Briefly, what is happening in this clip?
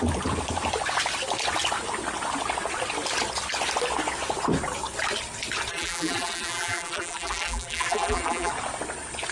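Water trickling and splashing as a small wooden boat is paddled, with scattered sharp knocks of the paddle against the hull.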